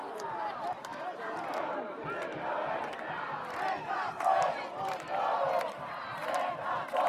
Congresso Nacional - Manifestações
Popular manifestation in front of the brazilian congress.
Federal District, Brazil, 20 June 2013